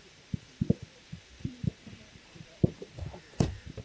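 Soccer ball struck during shooting practice at a goalkeeper: a sharp thud just before three seconds in and a louder, sharper one shortly before the keeper's dive. Soft, irregular low thumps run underneath.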